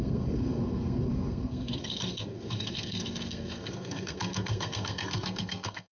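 Wire whisk beating eggs and sugar in a glass bowl. Its wires tap and click against the glass, starting about one and a half seconds in and speeding up to a quick, even rhythm of about six strokes a second, then cutting off suddenly.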